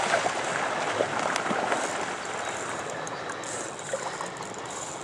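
Shallow river current running and rippling in a steady rush, with a few faint ticks.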